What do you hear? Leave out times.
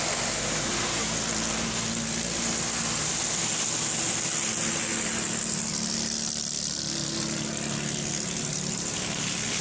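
Racing car engines running loudly and steadily.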